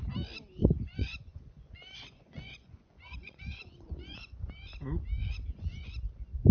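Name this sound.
bird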